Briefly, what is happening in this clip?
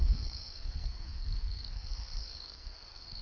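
Crickets chirping in a steady high trill.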